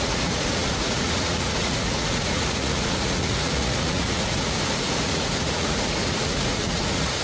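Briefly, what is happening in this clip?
Water pouring down the stepped concrete spillways of a dam, a loud, steady rush of falling and churning water.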